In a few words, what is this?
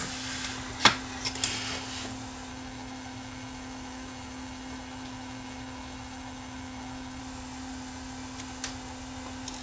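handling clinks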